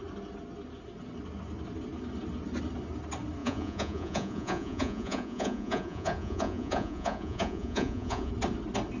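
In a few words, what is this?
hammer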